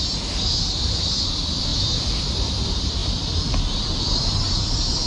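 A chorus of summer insects shrilling steadily in the trees, a high hum that swells and fades about once a second, over a low rumble.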